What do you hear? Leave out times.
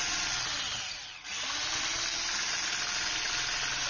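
Electric hand mixer running, its twin beaters whisking cocoa cake batter in a glass bowl.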